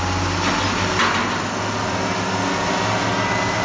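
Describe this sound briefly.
MKT V-5E vibratory pile hammer with a timber pile clamp running on test, hanging free, driven by a hydraulic power pack: a steady mechanical drone.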